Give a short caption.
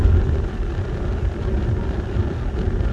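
A vehicle running steadily: a constant low rumble with a steady hum above it.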